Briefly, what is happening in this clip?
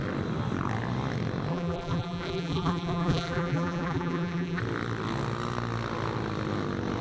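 Several pit bike engines racing together, each revving up and falling back as the riders accelerate out of and brake into the corners, their rising and falling notes overlapping.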